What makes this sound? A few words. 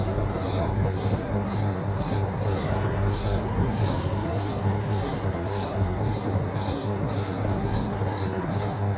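insect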